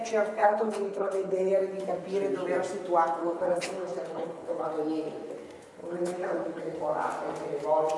Castle of Lardirago (PV), Italy - A visit fo the Castle
By the courtyard, following a small group entering the Castle, closed for most time of the year, and visiting the small church.